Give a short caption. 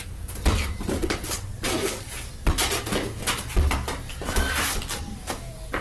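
Repeated thuds and knocks of a soccer ball being kicked and bouncing on a concrete floor and against a wall, over a steady low rumble.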